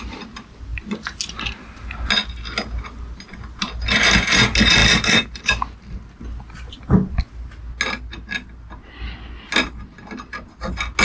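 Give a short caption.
Nuts and bolts being turned by hand on the threaded studs of rubber anti-vibration mounts, fastening aluminium brackets. The metal parts click and scrape in several short bursts of rapid clicking, with quieter handling between.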